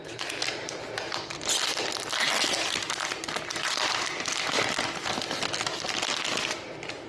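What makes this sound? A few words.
foil wrapper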